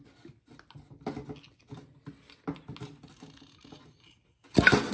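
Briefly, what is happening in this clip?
Short clinks, scrapes and glove rustles of metal engine parts being handled as the piston is worked out of the cylinder of a Honda EU2000i generator engine.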